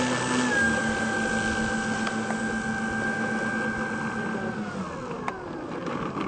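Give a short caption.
Electric motors and propellers of a large twin-motor radio-controlled P-38 Lightning model giving a steady high whine.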